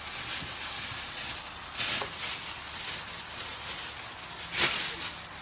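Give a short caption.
A few scattered light knocks and clicks over a steady low hiss, from handling food at an open refrigerator.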